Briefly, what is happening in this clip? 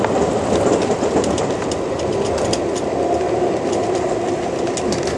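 Steady rumble of a passenger train car rolling along the track, with scattered faint clicks of the wheels over the rails.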